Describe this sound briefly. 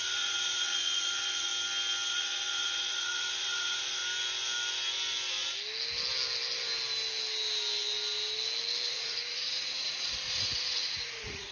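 Angle grinder with a flap disc sharpening the cutting edge of a steel lawn mower blade held in a vise: a steady motor whine with the hiss of the disc on the steel.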